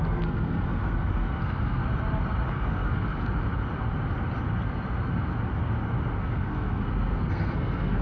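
Steady low rumble of distant city traffic, with a couple of faint clicks near the start and one near the end.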